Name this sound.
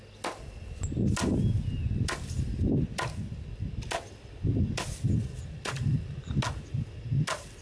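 chopping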